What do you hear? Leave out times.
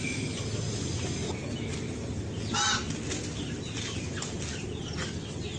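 Penned poultry calling: chickens clucking and domestic geese honking.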